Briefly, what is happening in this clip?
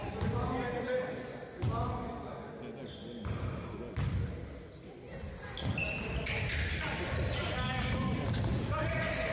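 A basketball bouncing on a wooden court floor in a large sports hall during a game, mixed with the voices of players and spectators calling out.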